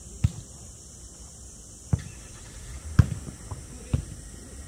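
Jokgu ball being kicked and bouncing on the court during a rally: five sharp knocks, about half a second in, just after two seconds, a little past three seconds (the loudest), and twice more near four seconds. A steady high hiss runs underneath.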